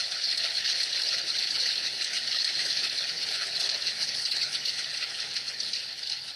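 Recorded crackling-fire sound played through the small speaker of a talking-book reader pen: a dense hiss of fine crackles that fades away near the end.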